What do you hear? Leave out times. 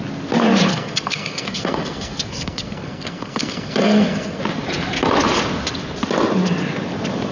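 Tennis rally.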